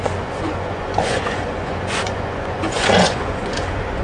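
Soft handling sounds as a metal drawer pull is set against a taped plywood drawer face and marked around with a marker. There is a small click about a second in and a short scratchy rasp about three seconds in.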